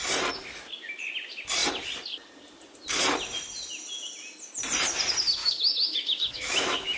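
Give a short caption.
Small hand trowel scraping and scooping damp sand in irregular strokes, over birds chirping continually.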